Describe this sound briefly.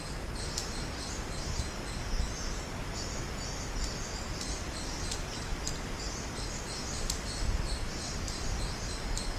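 Microphone background noise: a low rumble with a continuous layer of dense, high-pitched chirping over it.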